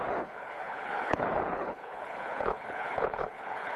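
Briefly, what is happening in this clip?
Powered parachute's engine running steadily in flight, broken by several brief dips and a few sharp knocks.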